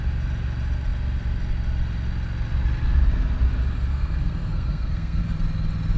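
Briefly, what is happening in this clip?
2015 Ducati Multistrada's L-twin engine running on the move, its pitch rising and falling with the throttle, under heavy wind rumble on the camera microphone.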